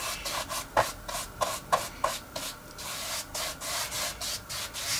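Paintbrush laying a second coat of emulsion paint onto a model aircraft wing in light strokes: soft, repeated brushing rubs, with a few light taps between about one and two seconds in.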